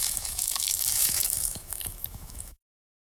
Squish from a pot of overcooked rice and a spoon.